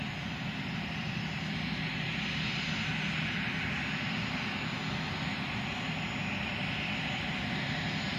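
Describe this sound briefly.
Dassault Falcon 8X business jet taxiing, its three turbofan engines running at low taxi power: a steady jet hiss and whine over a low hum.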